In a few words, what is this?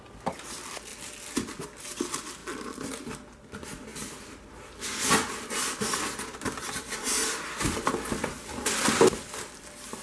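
packaging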